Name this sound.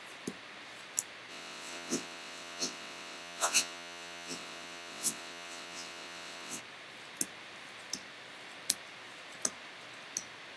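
trading cards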